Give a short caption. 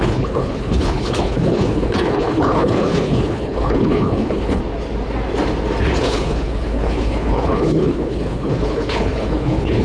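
Bowling-alley din: a steady rumble of balls rolling on the lanes and through the ball return, with scattered knocks and clatters throughout.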